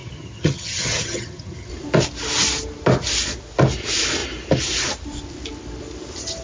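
Painting tools being handled on the work table: about five light taps roughly a second apart, several followed by a brief rubbing hiss.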